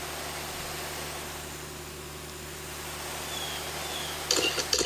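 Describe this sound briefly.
Garden hose spray nozzle spraying water onto garden beds: a steady hiss.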